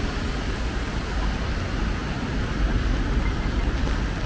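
Steady city street noise in the rain: a deep, unbroken traffic rumble with a light hiss over it.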